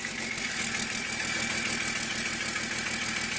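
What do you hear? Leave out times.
Sisu 84CTA six-cylinder turbodiesel starting.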